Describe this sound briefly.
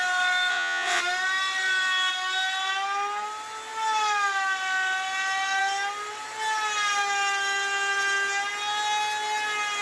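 Benchtop router table motor whining at high speed as a quarter-inch straight bit cuts a groove along a board, the pitch wavering slightly as the bit loads and unloads.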